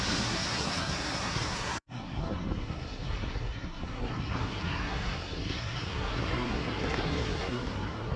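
Strong wind buffeting the microphone over the sea surging against the jetty rocks. The sound drops out for an instant about one and a half seconds in.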